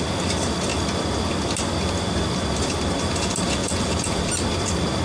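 Light clicks and taps as a small plastic-and-metal 00 gauge model locomotive is handled and its wheels are worked over with a cotton bud: one sharp click a little under two seconds in, then a quick run of clicks near the end. A faint steady high-pitched whine runs underneath.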